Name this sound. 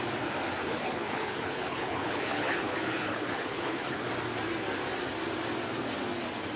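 race cars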